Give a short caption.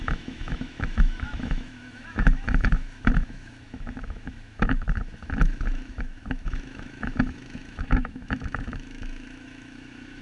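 Dirt bike engine running as the bike rides over a rough dirt trail, with frequent knocks and rattles from the bumps.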